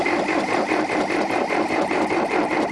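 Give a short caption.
Starter motor cranking the 1974 Case backhoe's cold diesel engine, which has no glow plugs, on a shot of ether, with a fast, even pulsing as it turns over without catching.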